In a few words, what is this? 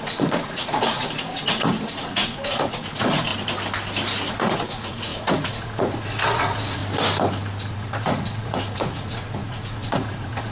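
clicks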